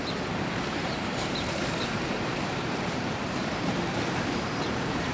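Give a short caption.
Empty coal hopper cars of a freight train rolling past at steady speed, their wheels on the rails making a constant rumble.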